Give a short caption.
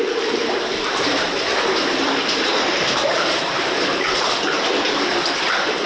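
Legs wading through deep water in a flooded mine tunnel: continuous sloshing and splashing with small irregular splashes throughout.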